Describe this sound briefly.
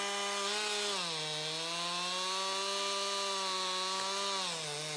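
Two-stroke chainsaw running at high revs.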